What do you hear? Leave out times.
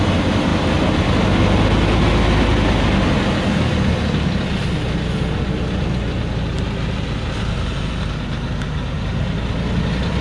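Loaded light truck's diesel engine running as the truck creeps down a steep dirt track.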